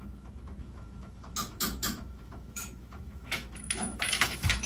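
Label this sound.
clicks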